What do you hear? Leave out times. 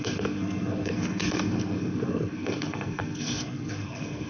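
Irregular light clicks and taps from a handheld phone camera and tripod being moved and handled, over a steady low hum.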